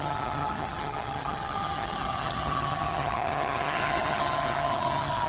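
Fire engine siren wailing: two tones sounding together whose pitch falls slowly and steadily, over the hiss of passing traffic.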